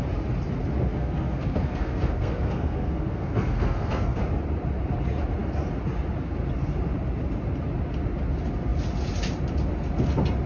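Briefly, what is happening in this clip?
Chicago 'L' rapid-transit car heard from inside while running: a steady rumble and rattle with scattered clicks of the wheels over the rail joints.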